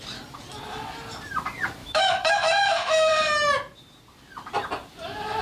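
A rooster crowing once, a long call starting about one and a half seconds in that drops slightly in pitch at its end, with short clucking calls before and after it.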